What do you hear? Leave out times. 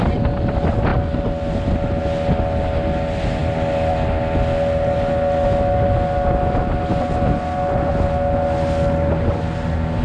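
Small motor boat's engine running steadily at speed, a constant whine, with heavy wind buffeting the microphone and water rushing and splashing along the hull.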